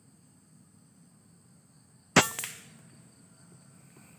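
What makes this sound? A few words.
air rifle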